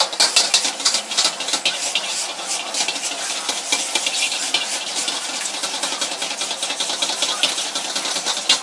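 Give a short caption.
Egg noodles sizzling in a hot wok while a metal ladle clanks and scrapes against the pan as they are stir-fried.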